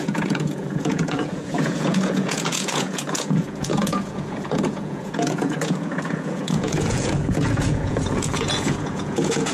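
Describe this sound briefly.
Plastic drink bottles crackling and knocking as they are handled and fed one after another into a reverse vending machine, with a steady machine hum underneath.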